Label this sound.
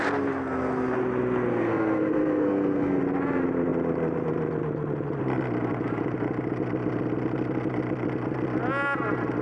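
snowmobile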